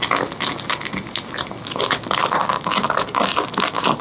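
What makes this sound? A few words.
simmering puree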